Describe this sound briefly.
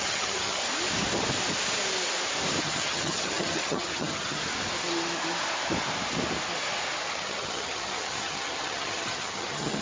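Staubbach Falls' water and spray coming down close by in a loud, steady rush.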